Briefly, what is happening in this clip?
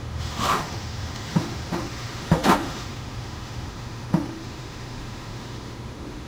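NY strip steaks sizzling over the flame of a Char-Broil grill, a steady hiss broken by about ten sharp metallic clicks and clanks, likely tongs against the wire grate.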